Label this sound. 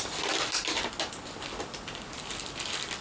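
paper wrapper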